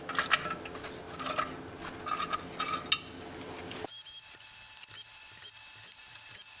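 Ratchet wrench clicking and metal tools clinking on the bolts of a Subaru clutch pressure plate as they are loosened. About three and a half seconds in, the sound cuts off abruptly to a quieter background with a faint high whine.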